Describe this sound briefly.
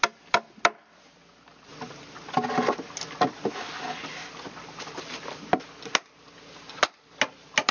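Hammer blows in quick runs of several strikes, with short pauses between the runs.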